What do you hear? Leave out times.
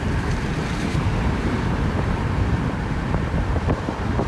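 Car driving at speed with wind buffeting the microphone and tyre and road noise, loud and steady.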